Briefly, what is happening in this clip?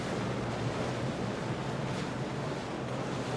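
Boat motor running with a steady low hum under a continuous rush of water and wind noise on the microphone.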